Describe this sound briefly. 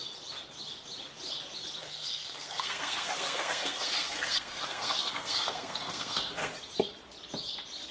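Licorice-root sherbet poured in a long stream from a raised bowl, splashing steadily into a metal basin and frothing up into foam.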